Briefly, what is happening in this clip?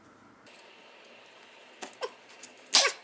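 Food prep on a kitchen counter: plastic food packaging crinkling and clicking as a tube of tofu is unwrapped.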